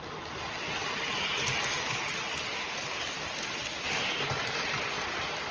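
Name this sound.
model train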